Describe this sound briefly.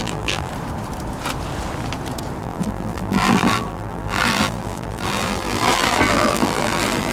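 Cast-iron Dutch oven being set into a wood-fired oven.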